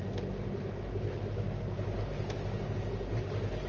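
Sailboat's inboard engine running steadily at low revs in forward gear, a low even hum.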